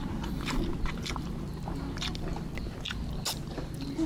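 Close-up eating sounds of a person chewing rice and fish, with scattered short wet clicks from the mouth; the sharpest click comes about three and a half seconds in.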